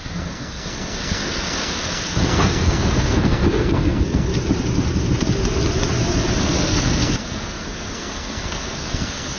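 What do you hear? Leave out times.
Strong wind buffeting the microphone over rushing, breaking water around a sailing yacht's hull in about 35 knots of wind.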